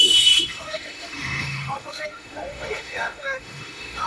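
A high-pitched vehicle horn honking, cutting off about half a second in, followed by street traffic noise and scattered voices.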